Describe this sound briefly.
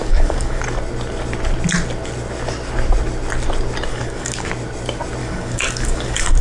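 Close-miked chewing and mouth smacking while eating loaded jalapeño cheddar sausage by hand, with scattered wet clicks.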